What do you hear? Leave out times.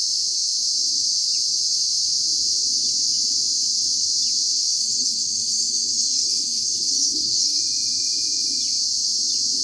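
Steady, high-pitched chorus of crickets or similar insects trilling continuously, with a few short bird chirps.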